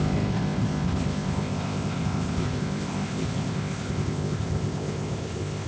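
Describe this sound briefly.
Rice combine harvester running with a steady engine drone and low hum.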